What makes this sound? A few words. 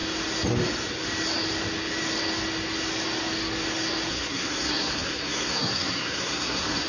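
dust extractor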